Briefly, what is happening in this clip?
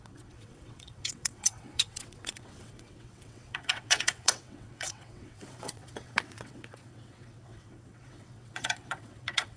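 Ratchet wrench clicking in bursts of rapid clicks, several times with pauses between, as crash-bar mounting bolts are tightened.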